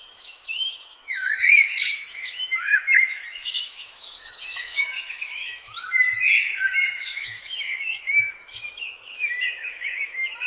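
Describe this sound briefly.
Many birds chirping and twittering together.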